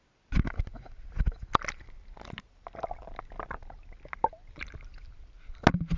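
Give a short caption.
Water splashing and gurgling, heard close up, with many sharp knocks over a low rumble.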